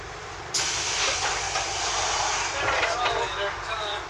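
Scania Enviro 400 double-decker bus running, heard from inside the lower deck as a steady low rumble. About a second in, a sudden loud hiss starts and lasts until near the end, with voices under it.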